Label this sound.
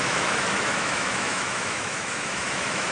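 rain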